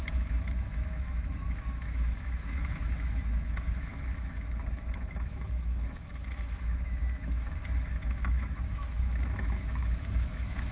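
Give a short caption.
Airflow buffeting the microphone of a camera mounted on a hang glider's wing in flight: a steady, low wind rumble that swells and eases slightly.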